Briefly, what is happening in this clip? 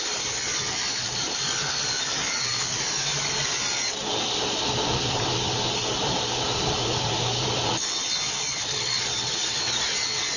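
Table saw running and ripping strips from a sheet of aluminum, a continuous cutting noise over a steady motor hum.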